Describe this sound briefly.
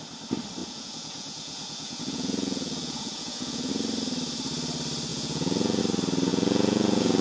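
2019 Honda CB500X's parallel-twin engine through a Mivv Suono aftermarket exhaust, heard from the rider's seat while riding.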